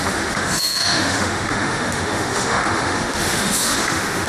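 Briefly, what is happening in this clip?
Automatic three-side labeling machine for oil bottles running.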